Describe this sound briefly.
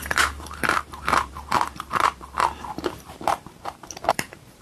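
Close-miked crunching and chewing of crisp, airy white pieces of food, bitten off a piece held in the fingers. The crunches come as dense crackling runs of chews, with short pauses between bites.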